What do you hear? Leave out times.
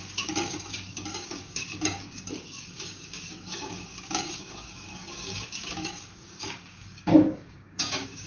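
Wire balloon whisk beating a thin liquid mix of eggs, oil and buttermilk in a stainless steel bowl, the wires scraping and clinking rapidly against the metal.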